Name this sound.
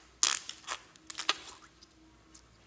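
plastic container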